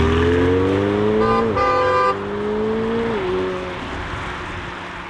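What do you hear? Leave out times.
McLaren 720S twin-turbo V8 accelerating hard away.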